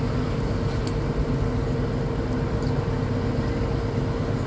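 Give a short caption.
Heavy diesel machinery running steadily: a low engine rumble with a constant mid-pitched whine on top.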